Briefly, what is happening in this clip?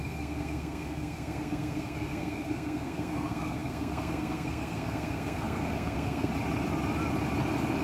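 Sri Lanka Railways diesel locomotive hauling a ballast train, its engine running as it approaches.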